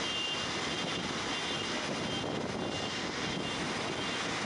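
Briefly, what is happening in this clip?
An LIRR M-7 electric multiple-unit train standing at the platform with its doors open, its onboard equipment running with a steady loud roar and a repeated high beeping for long stretches.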